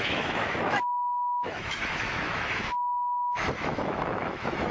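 Two censor bleeps, each a steady high beep lasting about two-thirds of a second, about a second in and again about three seconds in, with the original sound cut out beneath them. Loud rough noise fills the rest.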